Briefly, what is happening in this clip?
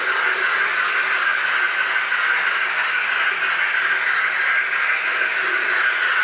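Sound-fitted N gauge GWR Castle class model steam locomotive playing steam exhaust chuffs through its small onboard speaker.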